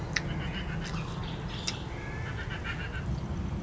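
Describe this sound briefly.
Outdoor ambience: a steady low background rumble, with birds giving short calls now and then and a couple of small clicks.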